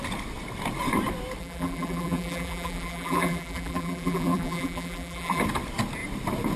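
Surf boat oars working in their gates at a steady race rate: a sharp knock and splash at each stroke, about one every two seconds, over the wash of water along the hull.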